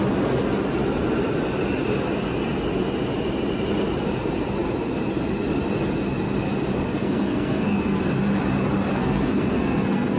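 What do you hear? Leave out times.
New York City subway train running into an underground station and slowing to a stop: a steady rumble of wheels and motors under a low hum.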